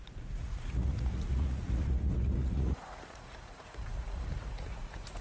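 Wind buffeting the microphone as a low rumble, loudest for about two seconds and then cutting off suddenly, before a weaker gust returns. Pigs grunt faintly near the end.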